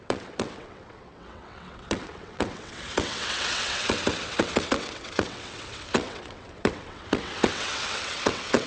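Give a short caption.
Aerial fireworks bursting overhead: a quick, irregular string of sharp bangs.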